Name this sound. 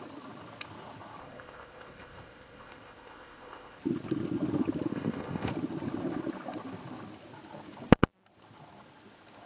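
exhaled bubbles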